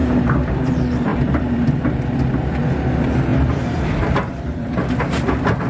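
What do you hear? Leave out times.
Kato HD512E crawler excavator's diesel engine running steadily under hydraulic load, heard from inside the cab, as the arm digs and lifts wet mud.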